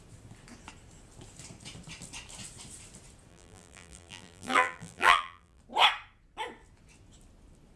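A small dog barks four times in quick succession about halfway through, the last bark shorter and weaker, after a few seconds of light scuffling and clicking as the dogs play.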